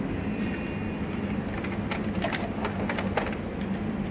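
Scattered light clicks and taps of hands fitting the print head and its cable into the carriage of an opened Epson L210 ink tank printer, over a steady low hum.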